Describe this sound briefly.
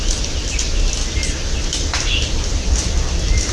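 Wind buffeting the microphone with an uneven low rumble, with a few faint bird chirps and scattered light clicks over it.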